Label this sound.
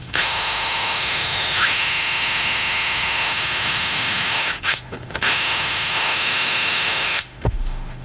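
cordless drill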